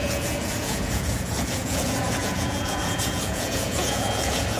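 Wax crayon rubbed back and forth across a sheet of paper: a steady, scratchy scribbling of short colouring strokes as an area is shaded in.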